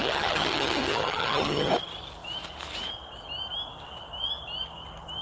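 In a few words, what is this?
rustling, animal calls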